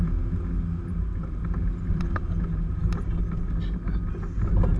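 Off-road vehicle's engine running steadily at low revs while driving a muddy forest track, heard from inside the cab, with a few sharp knocks about two to three seconds in.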